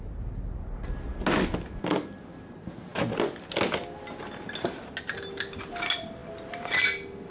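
Low wind rumble, then steel stone-carving chisels clinking and knocking against each other as they are handled. There are about a dozen sharp clinks, the later ones ringing on briefly.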